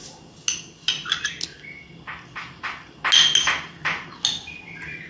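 A spoon clicking and scraping against a glass baking dish as soft low-fat cheese is spooned in: a few separate light knocks, the loudest about three and a half seconds in.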